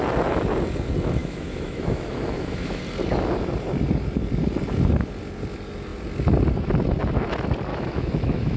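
A moving vehicle's rumble with wind buffeting the microphone, surging and easing in irregular gusts.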